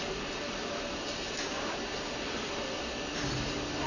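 Steady room hum of a hospital ICU room with two faint short ticks, one at about a second and a half and one near three and a half seconds.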